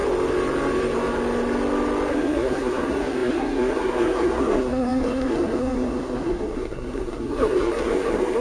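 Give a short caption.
Porsche 911SC's air-cooled flat-six engine at racing speed, heard from on board the car.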